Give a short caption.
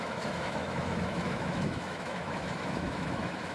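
Kubota DC-105X combine harvester running steadily while cutting rice, its diesel engine and working machinery making a continuous drone.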